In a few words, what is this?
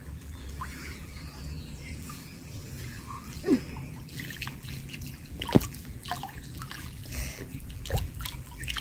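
rooster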